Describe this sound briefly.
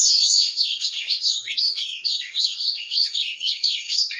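Caged ultramarine grosbeak (azulão) singing a long, rapid, rambling twittering warble.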